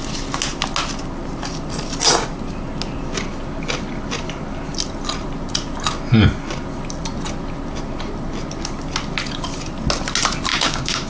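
A man biting into and chewing a Van Holten's Tapatio spicy dill pickle, with a few crisp crunches soon after the start and a quick cluster of them near the end.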